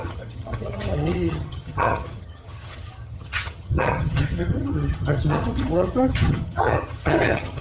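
People talking as they walk, the voices louder from about three and a half seconds in.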